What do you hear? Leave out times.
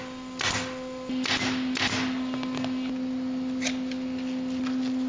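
Pneumatic nailer firing.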